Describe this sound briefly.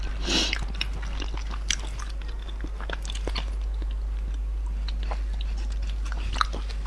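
Close-miked chewing of raw salmon sashimi.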